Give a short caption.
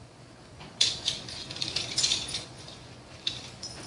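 Crinkled cloth surgical wrap rustling in short, irregular bursts as it is folded and smoothed over a gown pack.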